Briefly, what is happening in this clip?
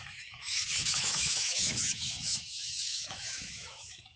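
Long carbon fishing pole being pulled back and handled.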